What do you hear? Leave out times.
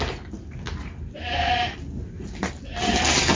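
Farm animals bleating several times in wavering calls.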